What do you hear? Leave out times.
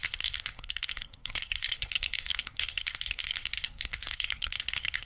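Continuous fast typing on a Portal mechanical keyboard with Krytox 205g0-lubed Zakus switches on a full FR4 plate and GMK keycaps: a dense, unbroken stream of key clacks.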